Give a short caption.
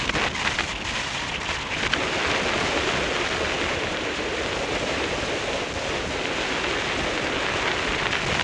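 Wind buffeting the microphone of a camera on a moving car, in uneven gusts, over the car's steady road and driving noise.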